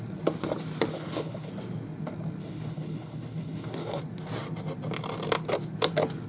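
Scissors snipping through scored cardstock: a couple of single snips in the first second or so, then a quicker run of snips in the second half.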